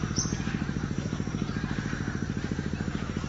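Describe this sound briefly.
A low, rapid, throbbing pulse that does not change, which the recordist takes for a strange birdcall.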